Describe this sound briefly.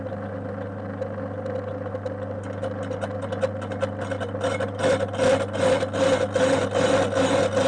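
Metal lathe switched on.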